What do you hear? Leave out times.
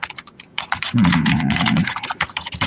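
Typing on a computer keyboard: a few scattered key clicks.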